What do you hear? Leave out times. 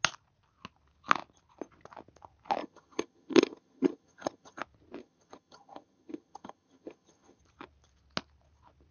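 Fired terracotta clay saucer being bitten and chewed close to the microphone.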